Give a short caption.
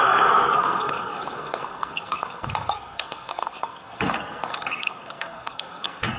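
Pickleball paddles striking a plastic pickleball in a rally: repeated sharp pops, with fainter pops from games on nearby courts.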